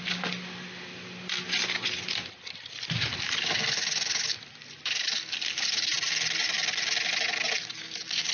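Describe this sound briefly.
Hand-sanding a thin strip of split wooden clothespin with a folded sheet of sandpaper: a steady scratchy rasp of abrasive on wood.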